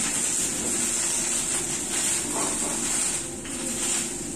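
Okra frying in mustard oil in a kadhai, a steady high sizzle.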